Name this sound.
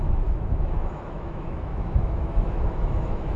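jet engine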